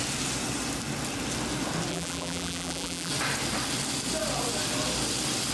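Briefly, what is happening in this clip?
Marinated beef ribs sizzling steadily on a slotted grill plate over charcoal, with short clicks of metal tongs and scissors working the meat.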